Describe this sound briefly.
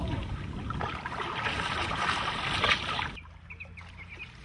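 Outdoor water ambience.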